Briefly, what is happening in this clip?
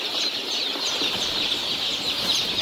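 A large flock of young Australorp and Rhode Island Red chicks peeping continuously, a dense chorus of high peeps.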